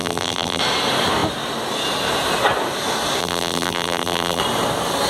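Steady, loud mechanical rumble and hiss of running machinery, with a faint on-and-off high whine and a single sharp click about two seconds in.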